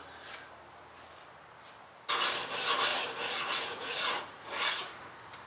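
A steel blade is rubbed back and forth on a sharpening stone, about seven quick rasping strokes beginning near the middle and stopping shortly before the end.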